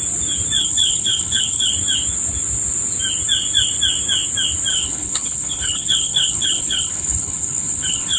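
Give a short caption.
Tropical forest ambience.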